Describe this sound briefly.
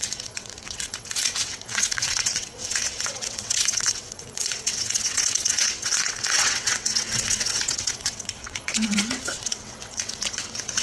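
Thin plastic film wrapper of a packaged onigiri crinkling and rustling in irregular bursts as it is pulled apart and peeled off the nori-wrapped rice triangle.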